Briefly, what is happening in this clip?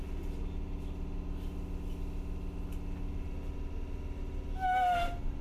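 Seibu 301 series resistance-control electric train heard from inside a car while standing: a steady hum from its equipment.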